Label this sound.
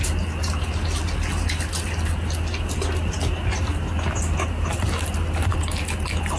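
dog chewing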